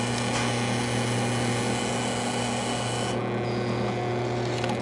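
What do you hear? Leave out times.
Drill press motor running with a steady hum while its bit bores a row of shelf-pin holes through a cabinet side panel into a scrap backer board.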